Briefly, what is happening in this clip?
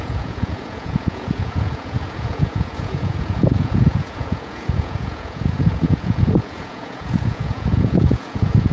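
Low, irregular rumbling with soft thumps on the microphone, with no clear tone or rhythm.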